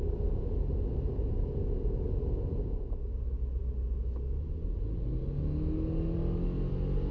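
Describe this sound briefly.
2016 Subaru WRX's 2.0-litre turbocharged boxer four-cylinder heard from inside the cabin under full-throttle acceleration, revs climbing hard through the gears.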